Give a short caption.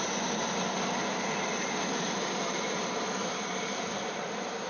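An HST (InterCity 125) passing and pulling away: the rear Class 43 power car's diesel engine running under power with a steady high-pitched whistle, over rumbling wheels.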